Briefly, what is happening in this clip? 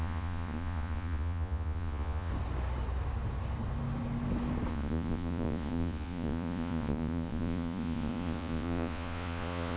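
Moving tour bus heard from its open top deck: a steady low rumble of engine and road noise.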